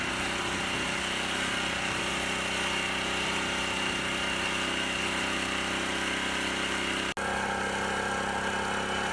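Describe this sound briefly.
Mini tractor engine running steadily under load as the tractor works its wheels through deep mud.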